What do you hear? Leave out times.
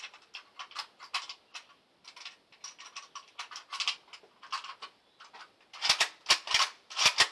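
Mosin-Nagant M44 carbine's action being worked by hand: a run of quick metallic clicks and clacks.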